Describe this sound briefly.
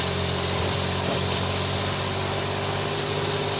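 A vehicle's engine running at a steady pitch while driving, with a steady hiss of road and wind noise.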